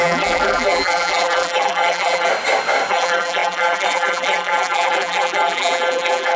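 HO scale model steam locomotive running with a steady rhythmic chuff, about four beats a second.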